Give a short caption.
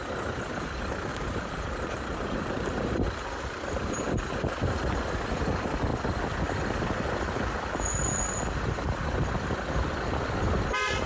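Skoda Octavia 1.9 TDI diesel car driving by on a narrow road, engine and tyre noise throughout.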